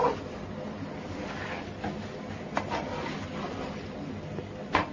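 Metal spatula scraping and knocking against an aluminium kadai as thick jackfruit pulp is stirred and pressed while it cooks down, with a few sharp clicks over a steady low hiss.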